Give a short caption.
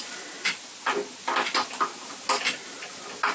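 Irregular clicks, taps and clatter of a screwdriver working the rear-cover screws of a Super 8 projector, with tools and small parts set down on the workbench.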